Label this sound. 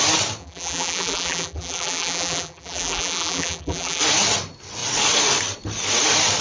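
knitting machine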